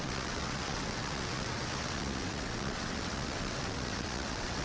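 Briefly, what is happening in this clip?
Single-engine light aircraft in flight, heard from a camera mounted under the wing: a steady engine and propeller drone mixed with wind rush.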